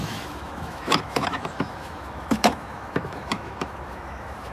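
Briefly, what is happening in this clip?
Scattered clicks and knocks from gloved hands working at the trim and fittings in a car's cargo area.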